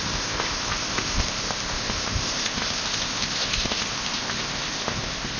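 Outdoor walking ambience: a steady hiss over an uneven low rumble of wind on the microphone, with a few faint footstep taps on wet asphalt.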